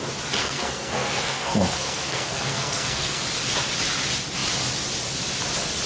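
A steady hiss, with a few light clicks.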